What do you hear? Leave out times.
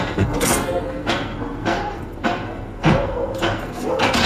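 Tie wire being twisted around steel rebar crossings: irregular metallic clicks and scrapes of wire and tool against the bars.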